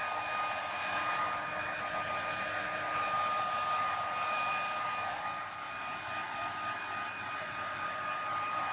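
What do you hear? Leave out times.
A small electric blower motor running steadily, like a hair dryer.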